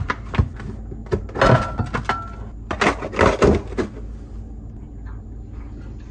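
Household handling noises: a few light knocks, then two louder noisy sliding sounds about a second apart, the first with a brief steady tone, then quiet.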